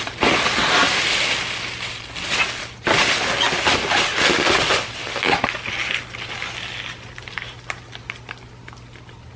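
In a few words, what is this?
plastic bag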